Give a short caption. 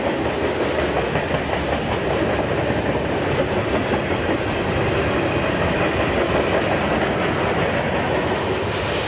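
Freight cars (boxcars, covered hoppers and tank cars) rolling past on steel wheels: a steady, loud rolling rumble with occasional sharp clicks.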